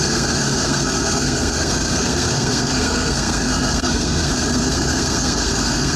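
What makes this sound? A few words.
engine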